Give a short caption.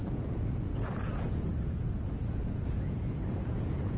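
Wind buffeting a GoPro's microphone as the skier carrying it runs down the piste at about 20 mph, with the skis hissing over the snow.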